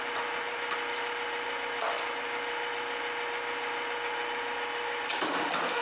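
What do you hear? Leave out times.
Double corner cutter (paper miter) running between cuts: its electric motor and belt drive give a steady hum with a constant tone.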